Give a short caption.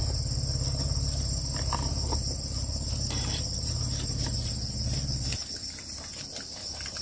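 Steady high-pitched chorus of insects, crickets or cicadas, continuous through the clip.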